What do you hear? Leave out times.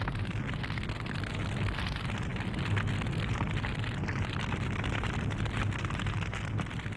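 Wood fire burning in the firebox of a wood-fired kiln during a bisque firing, a steady rushing noise with fine crackling.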